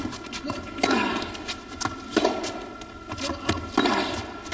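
Tennis rally: three sharp racket strikes on the ball about a second and a half apart, with lighter ball bounces between them, echoing in an indoor arena.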